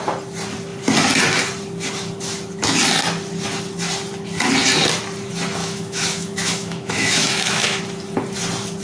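Wooden spoon stirring and scraping sugar into melted butter in a bowl, in uneven strokes, over a steady low hum.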